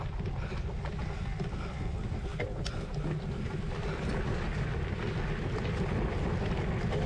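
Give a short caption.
Wind rushing over the microphone of a camera carried on a cyclocross bike being ridden over rough ground, a steady low rumble.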